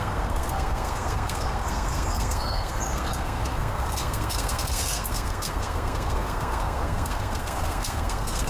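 Birds at a hanging metal tube seed feeder: scattered sharp clicks and taps of beak and claws on the feeder and perches, with a short rustling burst about halfway through. A few faint, short high bird chirps come between a half and three and a half seconds in, over a low steady outdoor rumble.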